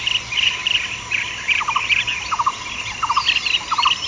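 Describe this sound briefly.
Outdoor bird chorus of quick chirping calls.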